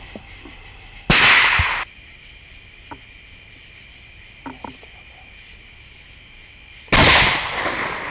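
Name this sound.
rifle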